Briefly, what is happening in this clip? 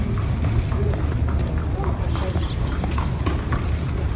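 Racehorses walking on the paddock path, with scattered light hoof clicks, under indistinct murmuring voices and a steady low background rumble.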